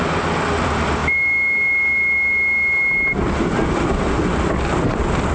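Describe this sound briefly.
Cabin noise of a Diamond DA42 twin landing.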